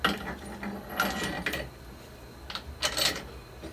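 Several short metallic clinks and knocks as a wheel hub and a new wheel bearing are handled and fitted together on a bench vise.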